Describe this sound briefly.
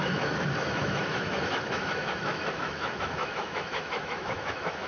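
A 3 ft gauge Beyer Peacock 2-4-0 steam tank locomotive and its train passing close by. The engine's exhaust beats come first.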